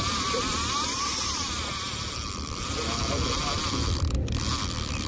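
Conventional trolling reel's drag buzzing with a wavering whine as a hooked fish pulls line off the spool, over a low rumble from the boat's outboard. The sound cuts out for an instant about four and a half seconds in.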